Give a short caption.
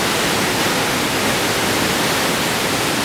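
Maligne River whitewater rushing through the canyon.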